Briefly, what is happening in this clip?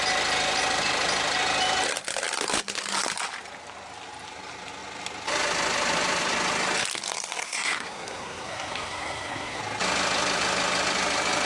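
A car's engine running slowly while its tyre rolls over small plastic and glass objects and crushes them.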